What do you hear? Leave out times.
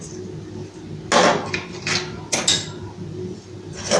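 A ladle knocking and scraping against a pan of milky poha payasam, giving several sharp clinks spread through.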